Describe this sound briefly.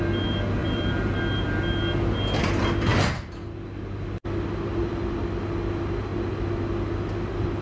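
Auckland AM class electric commuter train.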